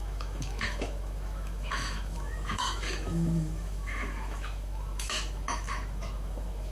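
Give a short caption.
Metal spoon and fork clinking and scraping on a ceramic dinner plate during a meal: a string of separate sharp clinks.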